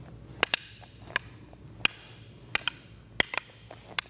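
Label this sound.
sticks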